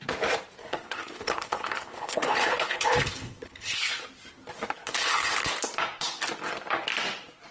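Thin clear plastic blister tray crackling and clicking as an action figure is handled and worked out of it, with a run of sharp crinkles and snaps.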